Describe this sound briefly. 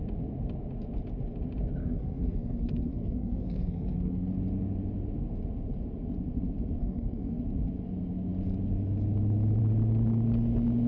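Corvette Grand Sport's V8 engine heard from inside the cabin during hard track driving.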